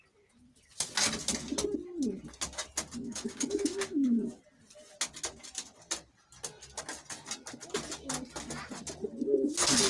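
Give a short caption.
King pigeons cooing again and again, low coos that rise and fall.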